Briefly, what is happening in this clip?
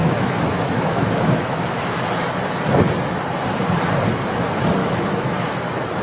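Heavy storm surf breaking on rocks, a steady rushing wash of waves.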